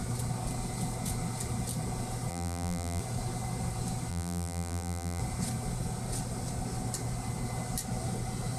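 A steady low mechanical hum, like a motor or engine running, with a few faint sharp ticks scattered over it.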